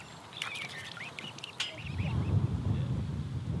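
Mute swan cygnets peeping: a few short, wavering high calls in the first half, followed by a low rumble in the second half.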